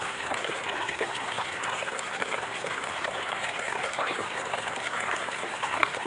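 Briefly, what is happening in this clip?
River water flowing: a steady, babbling rush of water with many small splashes.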